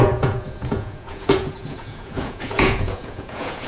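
Radiator cooling-fan shroud and alloy radiator being handled and fitted together: a few separate knocks and clatters, each with a short ringing note. The sharpest knock comes nearly three seconds in.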